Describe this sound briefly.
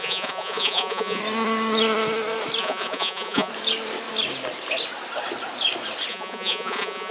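A flying insect buzzing close by.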